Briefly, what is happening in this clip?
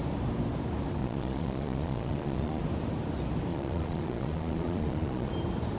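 Steady low outdoor rumble with a few faint, short high chirps and a brief trill above it.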